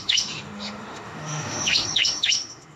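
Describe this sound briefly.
Bar-winged prinia (ciblek) singing in full voice.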